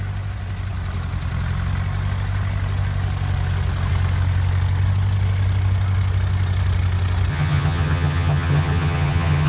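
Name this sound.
tractor engine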